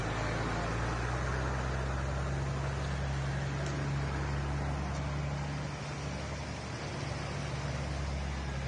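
Motorcycle engine running steadily at low speed, with a low, even hum.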